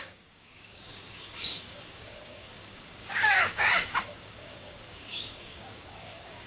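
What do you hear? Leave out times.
Red junglefowl rooster kept as a decoy, giving its lure call.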